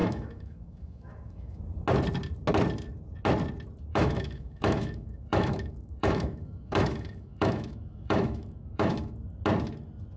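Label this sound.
mallet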